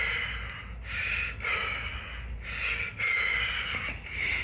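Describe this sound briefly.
A man breathing hard through a set of dumbbell reps.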